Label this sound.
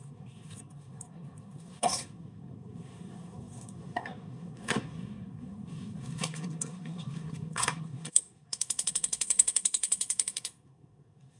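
fish hooks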